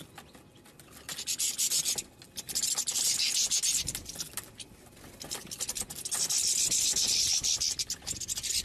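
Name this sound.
goldfinch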